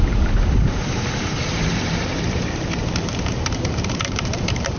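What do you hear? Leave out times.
Plastic water bottle sealed with dry ice, crackling with sharp irregular clicks that come more and more often as the carbon dioxide pressure stretches it toward bursting. A high hiss comes in before the clicks.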